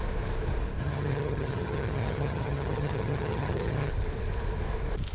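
Wind rushing over the microphone of a bike-mounted camera and gravel-bike tyres rolling over a dirt path, a loud steady rumble with a faint steady hum. The sound changes abruptly near the end.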